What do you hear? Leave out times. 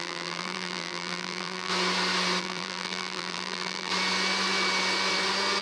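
Countertop electric blender running steadily, whirring its load of apple, banana and milk into a milkshake.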